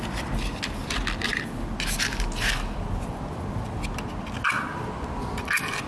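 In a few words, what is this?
match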